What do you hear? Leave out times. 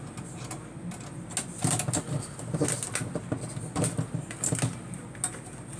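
Screwdriver turning the spring-loaded retained screws at the back of a SPARCstation 20's metal chassis: a scattering of light clicks and knocks.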